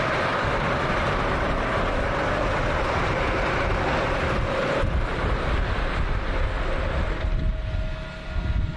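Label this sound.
tractor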